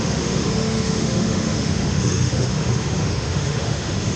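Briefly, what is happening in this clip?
Steady low rumble of distant road traffic under the outdoor background noise.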